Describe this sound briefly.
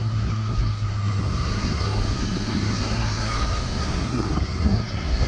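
MV Agusta F3 675's 675 cc inline three-cylinder engine under way, heard from the rider's position.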